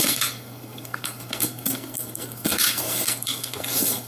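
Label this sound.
plastic wrap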